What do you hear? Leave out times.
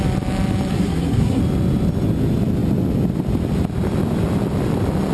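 Multirotor drone's electric motors and propellers running steadily in flight, heard close up from its own camera: a loud, even buzzing hum with a strong low tone and several higher tones above it.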